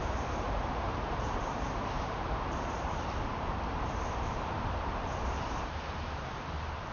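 Steady outdoor ambient noise with a low rumble, and short high chirps repeating every second or so. The chirps stop and the sound thins slightly about six seconds in.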